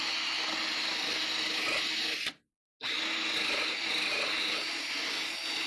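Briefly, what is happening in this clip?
Cordless drill running at speed with a wheel attachment scrubbing old, gummy door-seal sealer off a clothes dryer's metal bulkhead, with a steady motor whine.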